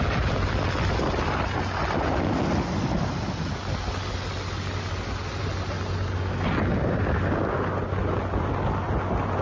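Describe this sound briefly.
Motorcycle at road speed: the engine runs steadily under heavy wind noise on the microphone.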